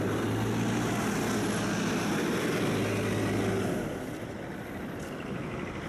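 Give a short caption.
City bus running, heard from inside the bus: a steady engine hum over road and traffic noise.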